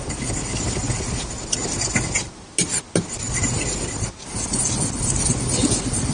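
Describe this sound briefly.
Steel blade of a Deba knife scraping in steady polishing strokes across a Japanese natural whetstone (Okunomon koppa), faint and scratchy.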